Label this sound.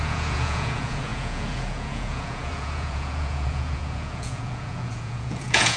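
hair dryer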